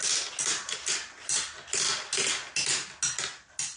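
Steel box-spring wire clicking and scraping as a spiral lacing wire is twisted and wound off the coil springs by hand, a run of irregular metallic clicks about three a second.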